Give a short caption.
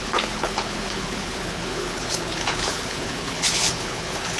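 Pages of a Bible being leafed through, a series of short, irregular paper swishes and rustles, over a steady low room hum.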